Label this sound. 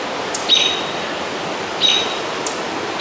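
robin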